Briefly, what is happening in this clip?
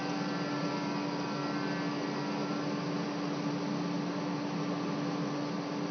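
Woodworking machinery at a furniture factory running steadily: a loud, constant hum with a hiss above it and no breaks. This is the factory noise that neighbours complain about.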